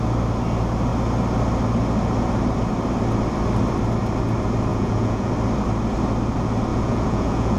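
Cessna 172SP's four-cylinder Lycoming IO-360 engine and propeller droning steadily in cruise flight, heard from inside the cabin.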